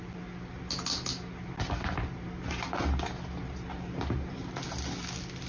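Light clicks and taps of small toy pieces from a miniature kitchen set being handled and set down, a few scattered sharp knocks with a soft rustle near the end, over a steady low hum.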